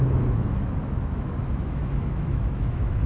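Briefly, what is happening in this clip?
Road traffic on a city street, heard from a bicycle riding alongside it, as a steady low rumble.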